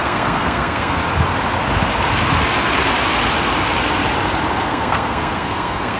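Wind rumbling on the microphone over steady traffic noise from wet road tyres, with the hiss swelling as a car drives past near the middle.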